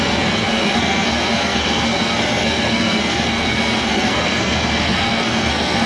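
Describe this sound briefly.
Spirit box radio sweeping the stations, giving a continuous loud hiss of radio static over a steady low hum.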